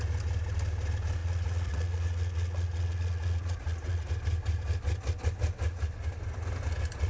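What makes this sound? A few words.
tank engine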